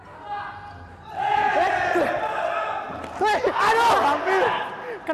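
Players shouting and calling out across a reverberant indoor court, with a long drawn-out call about one and a half seconds in. Over the voices come a few knocks of a dodgeball bouncing on the court floor.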